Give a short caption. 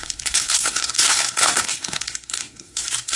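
Foil Yu-Gi-Oh! booster pack wrapper crinkling and tearing as it is opened by hand, with irregular crackles throughout.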